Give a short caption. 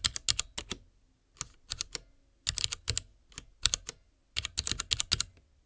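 Typing on a low-profile mechanical keyboard with Cherry MX Red linear switches and 3D-printed PLA keycaps, in quick bursts of keystrokes with short pauses between.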